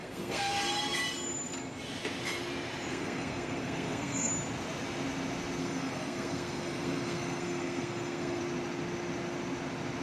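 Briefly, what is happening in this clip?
JR East 185 series electric multiple unit running through yard tracks.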